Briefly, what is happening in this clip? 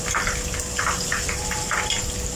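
Egg-battered eggplant pieces frying in hot oil in a wok.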